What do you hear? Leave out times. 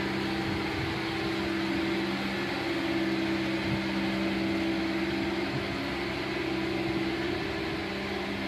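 Engine of a 70-tonne mobile boat hoist (travel lift) running steadily while it carries a sailboat in its slings.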